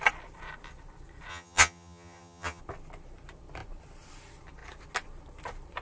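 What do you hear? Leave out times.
A deck of tarot cards shuffled and squared by hand: an irregular run of soft rustles and card clicks.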